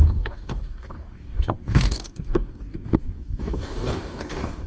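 Knocks, thumps and rustling as a person moves across a fibreglass bass boat's deck, with a heavy thump at the start and several bursts of rustle and hiss on the body-worn microphone.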